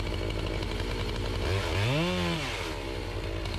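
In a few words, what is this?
chainsaw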